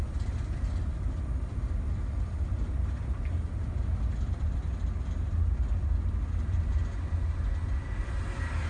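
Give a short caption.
Inside the cabin of a rear-engined Mercedes-Benz OH 1626 NG coach on the move: a steady low engine rumble with road noise.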